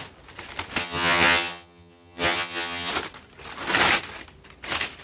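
Tissue paper in a sneaker box crinkling and rustling as hands pull it aside, in several bursts of a second or so, the loudest about a second in.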